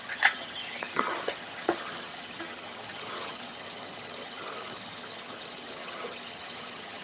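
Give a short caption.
Handling noise: a quick run of sharp little clicks and taps.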